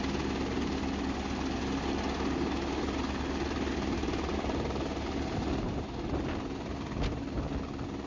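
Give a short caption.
Airbus H125 helicopter running on the ground, main rotor turning, ahead of take-off.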